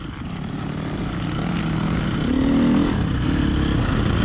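KTM 350 SX-F motocross bike's single-cylinder four-stroke engine running hard on a dirt track, fading in and growing louder, its pitch rising and falling as the throttle opens and closes.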